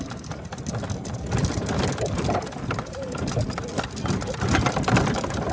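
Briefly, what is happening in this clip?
Golf cart driving fast over bumpy grass.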